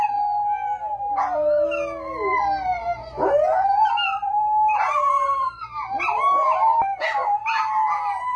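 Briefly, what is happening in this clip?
Small dogs howling: long, wavering howls that slide up and down in pitch, often several voices overlapping.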